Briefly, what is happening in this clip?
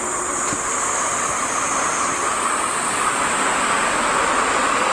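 Cicadas calling, a steady high continuous buzz.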